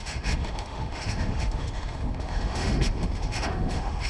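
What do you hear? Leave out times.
Mountain bike ridden over bumpy grass and dirt, heard from a handlebar-mounted camera: a constant low rumble with frequent knocks and rattles from the bike. Voices come through now and then.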